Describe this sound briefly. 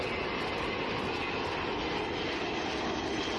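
Airbus A380 jet airliner passing low on landing approach.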